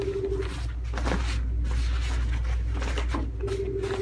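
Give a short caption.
Rustling and crinkling of a blue surgical wrap sheet and cloth gown being handled and folded into a pack, in short irregular strokes over a steady low hum.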